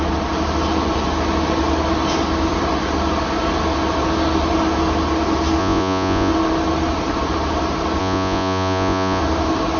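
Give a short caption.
Electric ventilation blower fan running with a steady hum and a few steady tones, over a hiss from TIG welding on a P22 alloy steel pipe.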